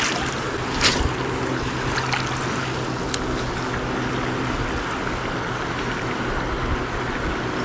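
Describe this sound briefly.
Steady rush of shallow river water flowing past the wading angler.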